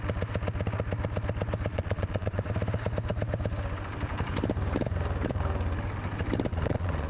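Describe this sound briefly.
A 212 cc single-cylinder four-stroke motorized-bicycle engine idling steadily.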